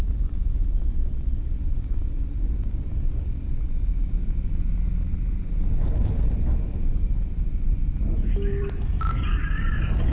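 Deep, steady rumble in space-themed ambient audio. Near the end a crackly, radio-transmission voice comes in with a few short beeps.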